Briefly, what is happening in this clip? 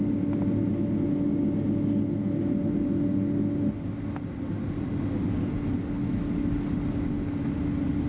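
Cabin noise of a Boeing 767-300ER airliner taxiing on the ground, with the engines at idle: a steady hum and rush.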